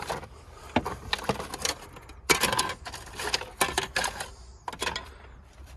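Irregular clicks, knocks and rattles of loose plastic engine-bay covers and trim being moved about by hand.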